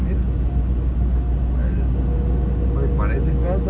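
Steady low rumble of engine and road noise inside a delivery truck's cab while driving, with a brief voice about three seconds in.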